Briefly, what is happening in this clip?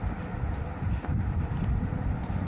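An uneven low rumble, with faint short scratching strokes of a fine-tip felt marker writing capital letters on lined paper.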